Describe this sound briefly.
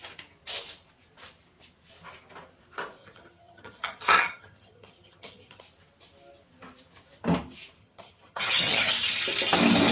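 Plates and dishes clicking and clattering as they are handled at a wire dish rack.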